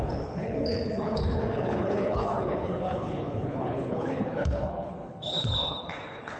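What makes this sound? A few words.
volleyball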